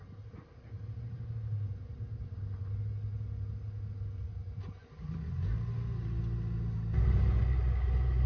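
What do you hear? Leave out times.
Small crawler bulldozer's diesel engine working under load.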